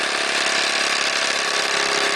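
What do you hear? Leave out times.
Wilesco D18 toy steam engine running, a steady mechanical whirr whose pitch drifts slowly up and down as its speed wanders.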